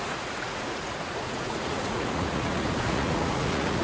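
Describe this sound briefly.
Ocean surf.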